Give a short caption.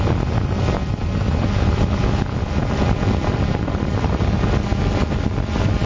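DJI Phantom quadcopter's electric motors and propellers buzzing steadily, with wind rush, heard close up from the GoPro camera the drone carries. The pitch wavers now and then as the motors speed up and slow down.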